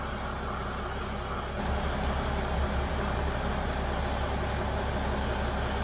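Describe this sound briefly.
Oxy-fuel torch flame hissing steadily while it heats a steel ABS tone ring on a brake rotor hub.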